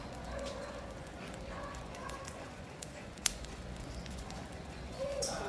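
Burning matchsticks crackling faintly, with one sharp pop about three and a half seconds in.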